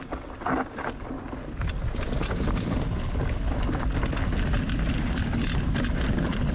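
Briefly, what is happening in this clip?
Mountain bike on a fast race run over rough trail: the bike rattles and clatters over bumps with many sharp knocks, over tyre noise and wind rumble on the microphone.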